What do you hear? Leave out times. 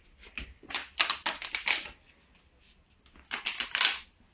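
Plastic water bottle toy crinkling and crackling in about five separate bursts as a dog plays with it.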